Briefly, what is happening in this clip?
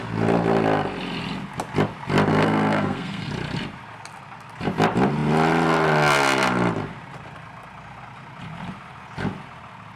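Six-wheel dump truck's diesel engine revving in about five separate bursts, each rising and falling in pitch, with the engine running at a lower steady level between them.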